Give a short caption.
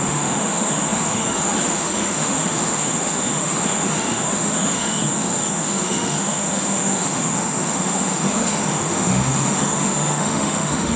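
Steady high-pitched drone of insects in tropical forest.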